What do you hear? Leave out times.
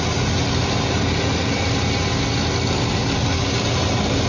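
Hardinge HL-BK toolroom lathe's headstock spindle running under power, a steady mechanical hum with several whining tones.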